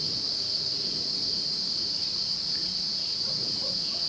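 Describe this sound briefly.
Steady, high-pitched insect chorus, the continuous shrilling of crickets and katydids in late-summer woods.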